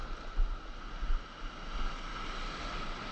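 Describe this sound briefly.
Whitewater and small breaking waves rushing around an action camera on a paddleboard in the surf zone, with wind buffeting the microphone and frequent dull low thumps as water slaps the board and camera. A few short wordless whoops come through the water noise.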